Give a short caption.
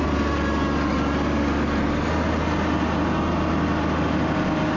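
An engine running steadily at a constant speed.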